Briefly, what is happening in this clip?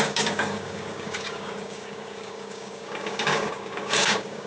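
Scattered clinks and knocks of kitchen utensils and pots, over a faint steady hum.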